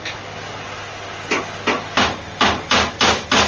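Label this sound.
hammer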